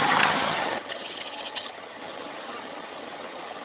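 Fablok SM31 diesel shunting locomotive running as it pulls away. The sound cuts off sharply about a second in, leaving a few clicks and then a steady low hiss.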